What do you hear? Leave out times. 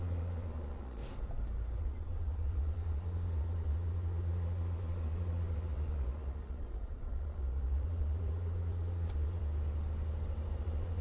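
Semi-truck's diesel engine heard from inside the cab.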